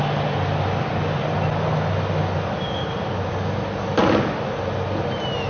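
The plastic lid of a wheeled trash cart slamming shut once, a sharp bang about three and a half seconds in, over a low steady hum.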